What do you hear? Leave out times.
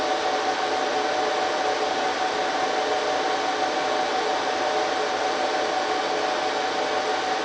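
Cooling fans of an HP ProLiant DL380 G3 rack server running steadily: an even rush of air with a few steady whining tones in it.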